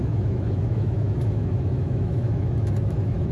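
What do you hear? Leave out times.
Steady low roar in the cabin of an Embraer E190 airliner, from its two GE CF34-10E turbofan engines and the rushing air, with a faint steady hum above it.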